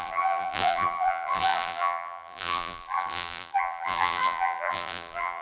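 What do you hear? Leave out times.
Hunting dogs barking almost without a break, a fast run of repeated barks as they bay at a squirrel up in the trees.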